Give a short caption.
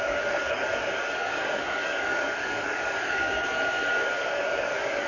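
Small handheld craft dryer running steadily, a blowing rush with a thin high whine, drying wet gesso on a paper journal page.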